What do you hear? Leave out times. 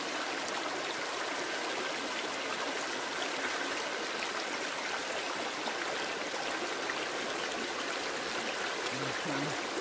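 Fast-flowing stream rushing and splashing over rocks, a steady rush of white water.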